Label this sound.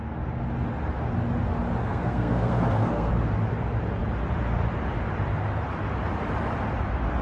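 ambient noise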